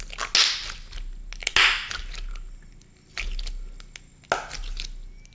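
Thick, stiff white slime being squeezed and stretched by hand, giving three sharp pops with crackling between, the loudest about one and a half seconds in. The slime is very stiff and heavily activated, which makes it poppy.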